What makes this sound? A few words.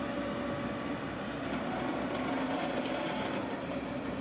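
road roller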